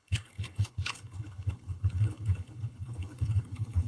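Fast typing on a computer keyboard: a dense, steady run of key clicks that starts just after the beginning.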